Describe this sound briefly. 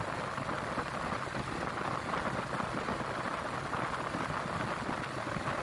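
Honda XRM 125 Fi's single-cylinder engine running steadily at road speed in fourth gear, mostly covered by a constant rush of wind over the microphone.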